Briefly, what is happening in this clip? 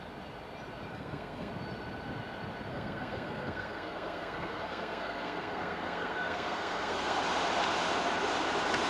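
V/Line A class diesel-electric locomotive approaching with its train, its engine and wheel noise growing steadily louder as it draws near, under a steady high whine.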